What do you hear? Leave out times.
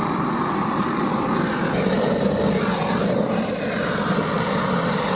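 Gas soldering torch burning with a steady hiss as its flame is played along the header seam of a truck radiator, soldering the joint.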